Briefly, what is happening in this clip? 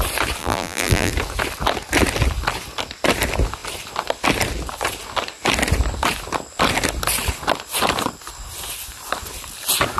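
Footsteps of a person in waterproof rubber boots walking at a steady pace over wet, muddy ground and grass.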